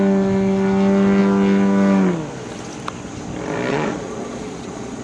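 Radio-controlled aerobatic airplane's motor and propeller running at a steady high pitch, then throttled back with a sharp drop in pitch a little under two and a half seconds in, followed by a brief swell of power and back down around three and a half seconds in.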